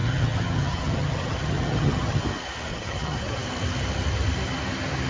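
Steady background hiss with a low hum underneath and no distinct events.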